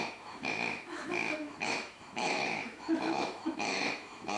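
A pink rubber squeaky dog toy squeaked over and over by an Irish Soft Coated Wheaten Terrier chewing on it, short squeaks at an uneven pace of about two a second, all at the same pitch.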